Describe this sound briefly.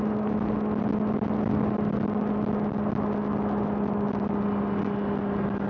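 Honda CBR650R inline-four engine running under way over wind noise. Its note holds steady.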